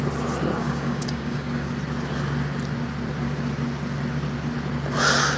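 Steady low mechanical hum of a room appliance, with a short breathy puff near the end.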